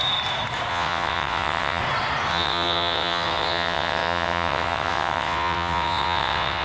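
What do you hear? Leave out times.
Steady hubbub of many voices in a large sports hall, with volleyballs thudding against hands and floor from time to time and sneakers squeaking on the court.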